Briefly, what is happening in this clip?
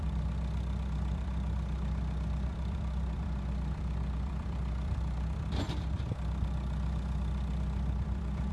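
Ingersoll-Rand RT-708G rough-terrain forklift's engine running at a steady idle as the forklift creeps down a tow truck's tilted bed with a skid steer on its forks.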